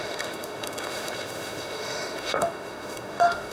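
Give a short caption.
A utensil scraping sauce out of a stainless steel frying pan and stirring it through fettuccine in a glass bowl: scattered clinks and knocks against pan and bowl.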